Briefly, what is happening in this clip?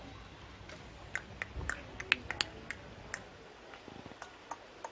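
A string of sharp, irregular clicks, a few of them loud.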